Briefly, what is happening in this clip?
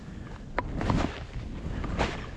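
Skis running fast through deep powder snow, with wind rushing over the helmet-camera microphone as a steady rumble that swells and eases with speed.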